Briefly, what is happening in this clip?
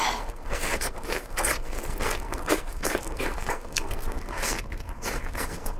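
Close-up eating sounds: biting into and chewing glazed roasted meat, a dense run of wet clicks and crackles that goes on throughout.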